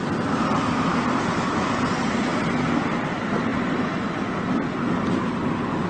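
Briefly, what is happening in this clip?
A cat meowing inside a moving car, over the steady road noise of the cabin.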